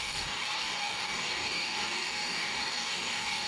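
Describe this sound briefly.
Horizontal band sawmill running: a constant hiss with a steady high whine from the blade and drive.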